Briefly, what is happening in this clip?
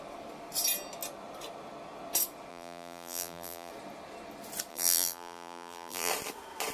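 Steel angle-iron frame and a steel try square clinking and scraping as they are shifted and squared up on a concrete floor, with scattered sharp taps.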